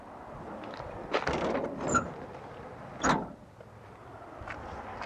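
A school bus's metal wheelchair-lift side door being swung shut: a rattle around one and a half seconds in, then a louder thump about three seconds in.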